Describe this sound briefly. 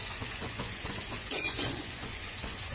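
Strips of maida khasta dough deep-frying in oil in a kadhai over a low flame: a steady sizzle of small bubbles as they are gently stirred with a slotted spoon.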